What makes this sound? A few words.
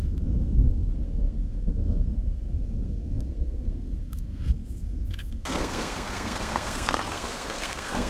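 thunder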